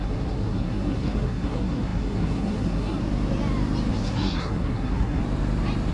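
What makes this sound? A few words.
engine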